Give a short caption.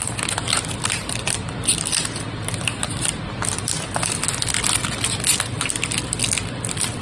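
Foil Pokémon booster pack wrapper crinkling and tearing as it is opened by hand, in scattered sharp crackles, over a faint steady low hum.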